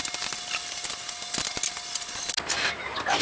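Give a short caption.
Cordless drill running against a welded steel frame.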